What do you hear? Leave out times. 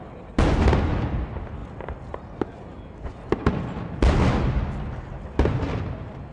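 Aerial firework shells bursting overhead.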